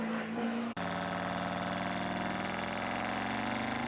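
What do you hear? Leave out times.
Pickup truck burnouts.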